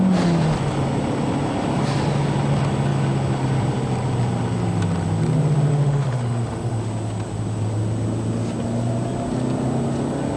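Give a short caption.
Toyota MR2 Turbo's turbocharged four-cylinder engine heard inside the cabin under track driving.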